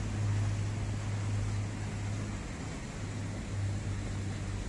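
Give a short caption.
RIB boat's engine running steadily at low speed, a constant low hum with an overtone, over a hiss of water and wind.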